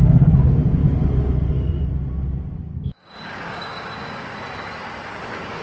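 A low rumble that fades and cuts off abruptly about two and a half seconds in, then the steady hiss of street traffic with a scooter riding past.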